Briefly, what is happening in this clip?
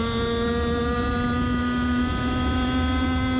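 30cc two-stroke gasoline engine of a 4-foot RC speed boat running at high revs, heard close up from on board.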